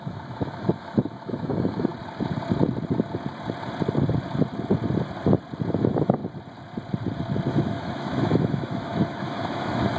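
Truck engine idling, with an uneven, rumbling texture throughout.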